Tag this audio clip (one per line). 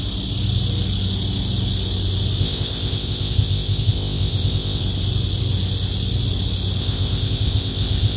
Cicadas
Peaceful
Real